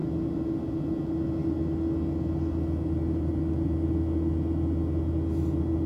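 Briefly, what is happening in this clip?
Steady cabin drone of a Boeing 737-700 climbing after takeoff: its CFM56-7B24 turbofans and airflow heard inside the cabin as a low rumble under a steady hum, unchanging throughout.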